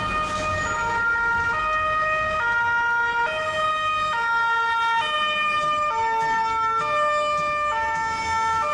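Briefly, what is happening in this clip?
Emergency vehicle siren sounding a two-tone hi-lo.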